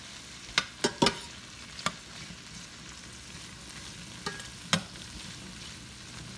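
Kielbasa sausage, bell pepper and onion frying in fat in a stainless steel skillet with a steady sizzle, while a metal spoon stirs them, clinking and scraping against the pan several times.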